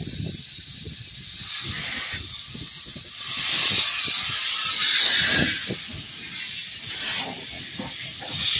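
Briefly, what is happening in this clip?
1937 Porter 0-4-0T steam locomotive on the move, its open cylinder cocks blowing steam in repeated hissing blasts over the chuff of its exhaust.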